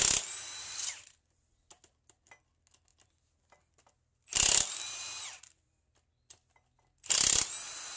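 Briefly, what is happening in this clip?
Milwaukee Fuel cordless impact wrench (1400 ft-lb) with a Sunex 14 mm 12-point impact socket hammering crankshaft main-cap bolts loose on a bare engine block. There are six short bursts, each a sharp hammering start that drops to a quieter run as the bolt spins out.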